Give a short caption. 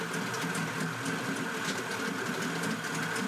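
Spirit 20 HP two-stroke outboard motor running steadily on a test stand with its cowling off, with an even mechanical chatter.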